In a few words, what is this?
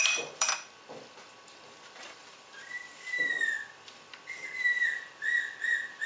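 whistling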